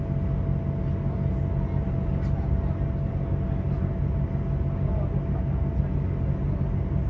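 Class 166 diesel multiple unit running, heard from on board: a steady underfloor diesel drone with a constant thin whine above it, and a single click about two seconds in.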